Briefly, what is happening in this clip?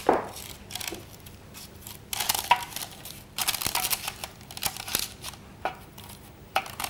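Chickpea patties being turned by hand on a parchment-lined metal baking tray: baking paper rustling and crinkling, with light scrapes and taps.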